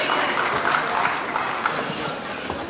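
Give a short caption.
Audience applause and crowd noise.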